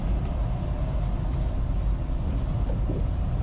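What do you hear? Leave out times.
Semi-truck cruising at highway speed, heard from inside the cab: a steady low drone of diesel engine and tyre noise, with a faint engine hum above it.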